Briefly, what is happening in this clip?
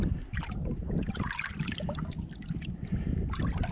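Water splashing and sloshing at the side of a boat as a large redfish is held in the water for release.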